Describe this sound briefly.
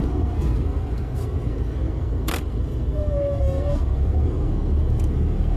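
4x4's engine running at low revs, heard from inside the cab as it crawls up a rocky track in low range with the diffs locked, a steady low rumble. A few sharp knocks and clicks from the vehicle bumping over rocks.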